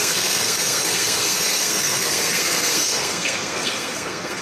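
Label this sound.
hiss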